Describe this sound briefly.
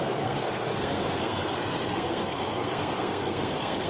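Fast river water rushing and churning through a rocky chute, a steady, dense rush of whitewater.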